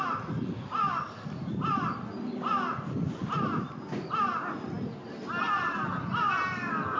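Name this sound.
animal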